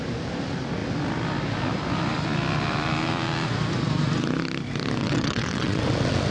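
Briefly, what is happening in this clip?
Motocross bike engines revving hard and easing off through the turns, the pitch climbing and falling with the throttle, with more than one bike on the track.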